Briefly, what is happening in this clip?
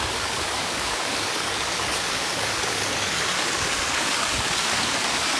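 Small creek running over a rock ledge into a river, a steady rushing hiss of splashing water.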